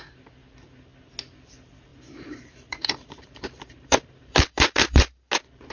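Cordless impact driver run in short bursts with a socket on the delivery valve holders of a Kubota D722's three-cylinder injection pump, loosening them. Faint clicks of the tool and parts being handled come first; the bursts start about four seconds in, with a quick cluster around five seconds and one more near the end.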